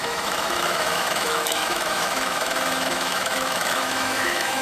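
Hamilton Beach electric hand mixer running steadily, its beaters whisking egg yolk and salt in a stainless steel bowl while oil is drizzled in to emulsify the sauce.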